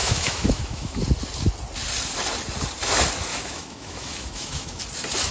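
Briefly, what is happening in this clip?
Dry, dead plant stems and leaves being pulled and gathered by hand: irregular rustling, crackling and occasional sharp snaps and clicks.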